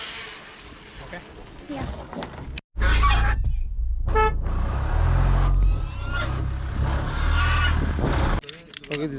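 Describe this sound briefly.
Zip-line trolley running along the steel cable as a rider approaches and passes close by.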